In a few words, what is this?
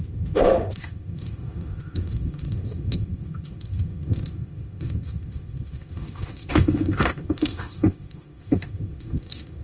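fishing gear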